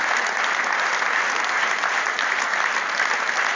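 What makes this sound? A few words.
applause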